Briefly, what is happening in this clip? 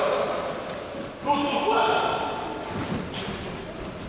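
Indoor futsal game in a large echoing hall: players shouting to each other in short bursts, the ball thudding on the hard court and being kicked, and brief high squeaks of shoes on the floor.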